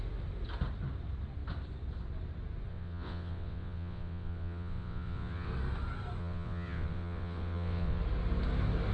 代天府, Jincheng Township - in front of the temple
in front of the temple, Traffic Sound